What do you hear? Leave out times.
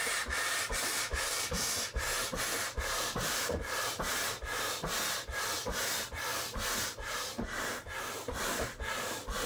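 Rapid, rhythmic breathing.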